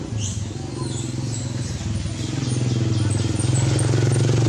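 A motor vehicle engine running nearby: a steady low hum that grows louder about halfway through. Small bird chirps sound above it.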